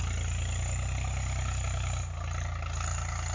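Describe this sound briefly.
Swaraj 744 FE tractor's three-cylinder diesel engine running steadily under load while pulling a cultivator through the field.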